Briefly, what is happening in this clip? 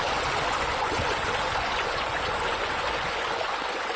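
Running water from a garden water feature.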